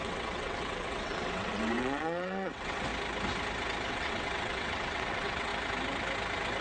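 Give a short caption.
Beef cattle mooing.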